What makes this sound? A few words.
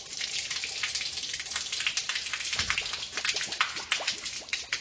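water spray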